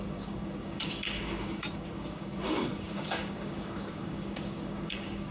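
Snooker balls clicking during play: a handful of sharp, short clicks of the cue tip on the cue ball and of balls striking each other, with a fuller knock about two and a half seconds in, over a low steady hum.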